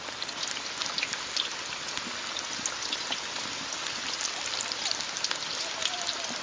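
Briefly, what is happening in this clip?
Battered rabbit pakora pieces deep-frying in a large kadai of hot oil as more are dropped in by hand: a loud, steady sizzle thick with crackling and spitting.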